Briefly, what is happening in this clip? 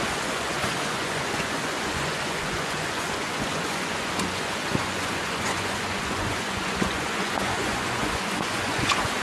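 Shallow river rapids rushing steadily over cobbles, with a few scattered sharp clicks.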